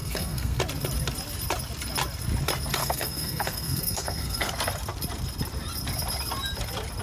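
Hooves of a mule team walking past, an irregular clip-clop of several steps a second, with the clink of harness and trace chains as they pull a riding plough.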